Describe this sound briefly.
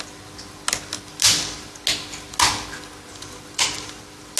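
Plastic back cover of a tablet being pressed back into place.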